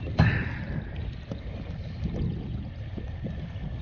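Choppy water lapping against the side of a small fishing boat, over a steady low rumble, with one sharp knock about half a second in.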